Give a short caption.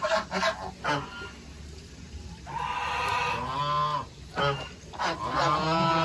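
White domestic geese honking repeatedly in a run of loud, nasal calls.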